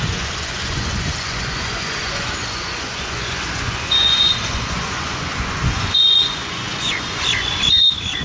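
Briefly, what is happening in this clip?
WAP-4 electric locomotive and its express train approaching with a steady low rumble.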